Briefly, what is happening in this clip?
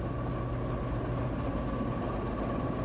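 Class 08 diesel shunter's English Electric six-cylinder engine running as the locomotive hauls coaches slowly past.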